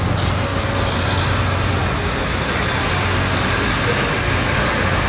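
Steady outdoor city din of road traffic and machinery, a continuous rumble with a low hum underneath.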